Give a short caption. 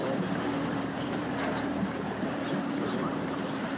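Outboard motor of a boat keeping pace with a sailing dinghy, running steadily at low speed. Water splashing and wind noise sit under it.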